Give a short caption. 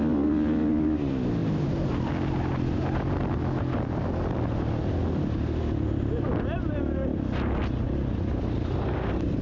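Dirt bike engine ridden hard, its pitch rising and falling again and again with throttle and gear changes through the lap.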